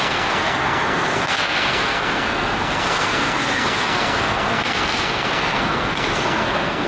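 Ice hockey play in a rink: a steady hiss of rink noise with a few sharp clacks, about three, of sticks and puck.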